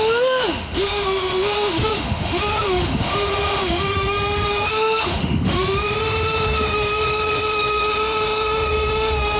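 Electric motor of a radio-controlled boat whining, its pitch dipping and rising with several short throttle changes, then held steady for about five seconds before it cuts off near the end.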